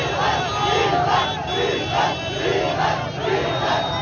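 A large crowd of supporters shouting slogans together in a steady, repeating rhythm.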